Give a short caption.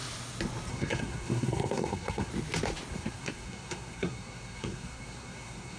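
Atari 810 floppy disk drive ticking.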